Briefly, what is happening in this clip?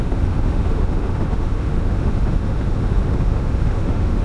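Harley-Davidson Street Bob's Milwaukee-Eight 114 V-twin engine running steadily at cruising speed, mixed with wind and road noise.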